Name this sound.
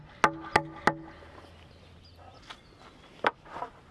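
hammer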